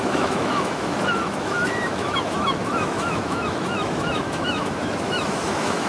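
Ocean surf washing steadily, with many short chirping bird calls over it, thickest in the middle stretch.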